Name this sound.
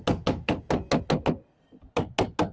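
lead dresser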